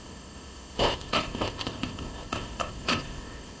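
A string of sharp mechanical clicks from the switch and knobs of an unplugged ESP LTD EC-256 electric guitar being worked by hand, starting about a second in, with light handling noise between them.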